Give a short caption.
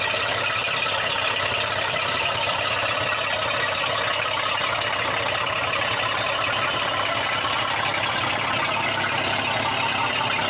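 Maxum boat's sterndrive engine running steadily out of the water, fed by a garden hose at the drive, with no change in speed.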